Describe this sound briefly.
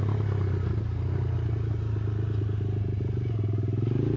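Dirt bike engine under way on a motocross track, revving up and down over and over as the rider opens and closes the throttle, with clattering knocks from the bike over the bumps.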